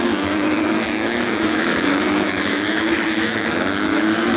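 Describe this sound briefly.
Supercross dirt bikes' four-stroke engines revving on the track, the pitch climbing and dropping again and again as the riders throttle on and off.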